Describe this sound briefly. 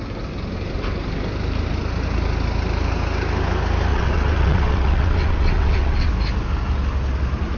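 City street traffic ambience.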